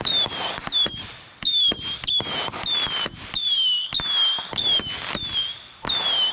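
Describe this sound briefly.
Fireworks finale recorded from the launch platform: a rapid, unbroken barrage of shells launching and bursting overhead, bang after bang with crackle.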